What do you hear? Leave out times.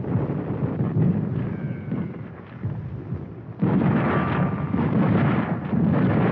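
Battle sounds of artillery and gunfire.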